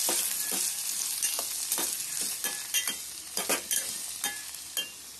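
Chopped peas, capsicum, tomato and onion sizzling in hot ghee in a steel pot while a steel spatula stirs them, scraping and clicking against the pot about once or twice a second. The sizzle eases off toward the end.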